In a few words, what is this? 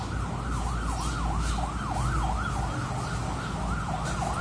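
siren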